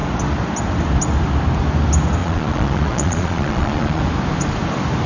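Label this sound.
songbird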